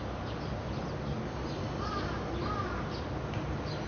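Small birds chirping in short, repeated high notes, with two slightly lower arched call notes a little past the middle, over a steady low background rumble.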